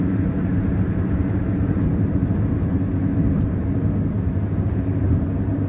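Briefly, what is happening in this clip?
In-cabin engine and road noise from a car cruising at steady speed on a highway: a steady low drone with an even hum underneath that holds constant throughout.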